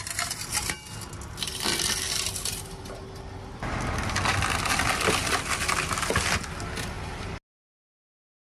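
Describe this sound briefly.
A steel train wheel rolling over objects laid on the rail and crushing them, with cracking and breaking, in several short segments that change abruptly.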